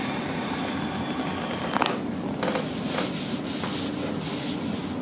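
Hands rubbing back and forth over a cotton T-shirt on a patient's upper back, with a single sharp click about one and a half seconds in. In the second half the rubbing turns into a steady run of brushing strokes, about three a second.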